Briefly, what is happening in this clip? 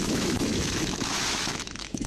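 Fireworks display in a dense barrage: a loud, unbroken mass of bangs and crackling bursts that eases only briefly a few times.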